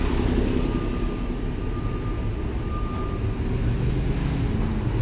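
Wind rushing over the microphone of a camera on a moving bicycle, with city traffic and a bus running close by: a steady, loud, low rumble.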